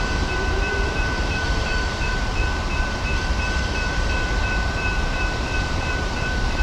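Railroad grade-crossing warning bell ringing steadily, over a low rumble.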